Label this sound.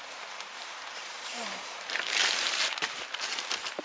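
clothing rustle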